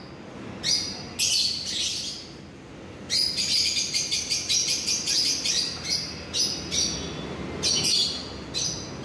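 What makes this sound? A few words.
lovebird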